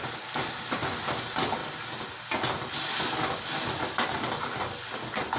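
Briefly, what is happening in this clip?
Caramel sizzling in an aluminium ring pudding mould on a gas burner while a spoon stirs it, the spoon scraping and clicking against the metal pan again and again.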